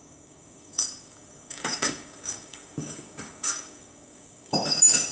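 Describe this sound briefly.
Clinks, clicks and taps of small metal parts of a radial engine's cylinder head being handled and set down during disassembly.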